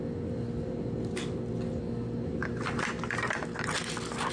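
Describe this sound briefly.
Hands working a plastic Mini Brands capsule ball and its printed wrappers.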